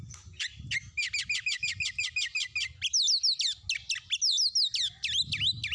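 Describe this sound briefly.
Oriental magpie-robin (kacer) singing loudly: a few repeated whistled phrases.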